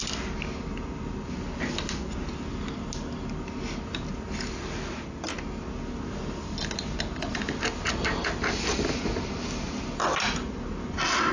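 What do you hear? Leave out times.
Small clicks and taps of a phone motherboard being set and pressed into its midframe.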